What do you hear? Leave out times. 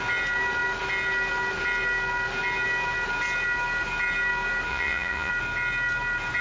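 Railroad crossing warning bells ringing steadily and rapidly while a passenger train rolls past the crossing, its low rumble underneath. The bells keep ringing after the last car clears the road.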